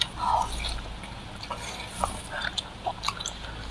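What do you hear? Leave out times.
Close-up chewing of juicy braised pork, with wet lip smacks and scattered short mouth clicks and a couple of louder smacks.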